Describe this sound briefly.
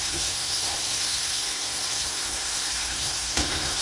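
Egg curry masala sizzling in a hot pan as water is poured in.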